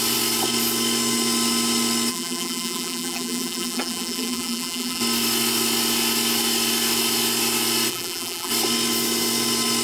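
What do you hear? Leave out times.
Metal lathe running steadily with its motor and gear whine while an indexable carbide tool turns a steel part.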